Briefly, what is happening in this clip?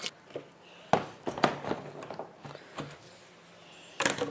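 A few scattered knocks and clinks of kitchenware being handled.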